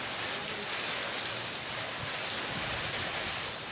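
Rain pouring down steadily, a dense even hiss with no breaks.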